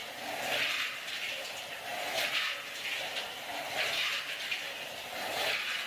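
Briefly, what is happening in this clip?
Peanuts tumbling and sliding around the inside of a rotating stainless-steel spiral-type mixing drum as they are coated with ladled liquid flavoring.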